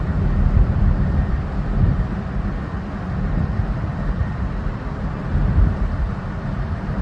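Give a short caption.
Large crawler crane's diesel engine running steadily with a low rumble as it holds a steel footbridge span on its hook.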